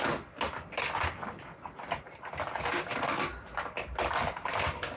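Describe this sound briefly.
Plastic watercolour brush pens clicking and clattering against one another as they are sorted through by hand, an irregular run of clicks.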